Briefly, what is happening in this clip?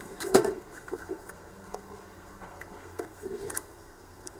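Plastic clicks, taps and rubbing as a toy quadcopter's frame and parts are handled and fitted together.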